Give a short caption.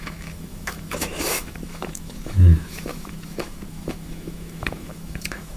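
A man biting into a ripe nectarine and chewing it, with wet bites and a run of short mouth clicks.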